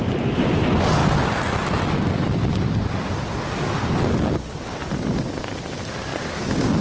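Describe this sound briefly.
Wind rushing and buffeting over a helmet camera's microphone during a parachute descent under canopy, a loud, gusty noise with a low rumble that swells and dips unevenly.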